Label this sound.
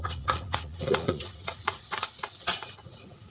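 ladle and wok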